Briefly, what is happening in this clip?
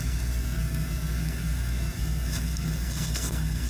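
Thin cardboard trading cards being handled: a scattering of soft clicks and rustles as cards are flipped over and slid against the stack. Underneath is a steady low background hum.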